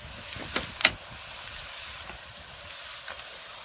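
Meat and tomato sauce sizzling steadily in a very hot cast iron Dutch oven over open-fire embers, with a few faint crackles.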